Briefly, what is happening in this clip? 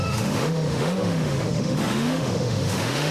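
Rock-crawler buggy engine revved hard again and again under load on a steep rock climb.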